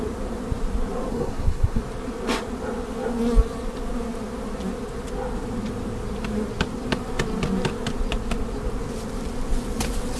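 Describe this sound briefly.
Steady buzzing hum of a honeybee colony, Carniolan (Carnica) bees, around an opened hive during a frame inspection.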